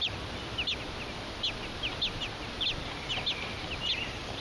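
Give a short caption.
American robin nestlings begging for food: a continuous chorus of rapid, short, high-pitched peeps from several chicks gaping in the nest.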